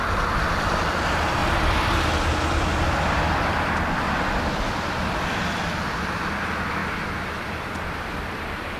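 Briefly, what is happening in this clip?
Boeing 777-200ER jet airliner on landing approach with gear down: a steady rumble and hiss of its engines that swells and eases slightly as it nears.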